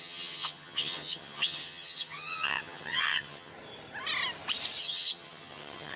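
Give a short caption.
Baby macaque screaming and squealing in distress: repeated harsh screams with shorter wavering squeals between them. It has a hook caught in its mouth.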